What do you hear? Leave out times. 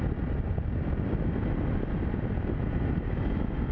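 Ducati DesertX's 937 cc V-twin engine running under way, its pitch rising and falling with the throttle, buried in heavy wind rush on the onboard camera's microphone. The engine is still in its break-in period.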